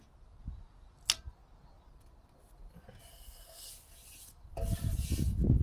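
Hands working masking tape onto a steel compressor tank: a sharp click about a second in, then the dry rubbing of a palm smoothing the tape down, and louder rustling and knocking of handling near the end.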